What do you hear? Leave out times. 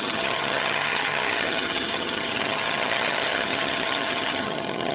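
Two-stroke petrol chainsaw running at full throttle, its bar tip held against the cap of a glass beer bottle to knock the cap off.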